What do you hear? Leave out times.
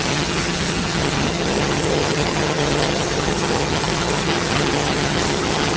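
Loud, steady rush of fast-flowing floodwater, an unbroken roar with no let-up.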